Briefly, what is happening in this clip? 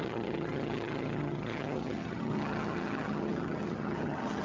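Helicopter flying overhead.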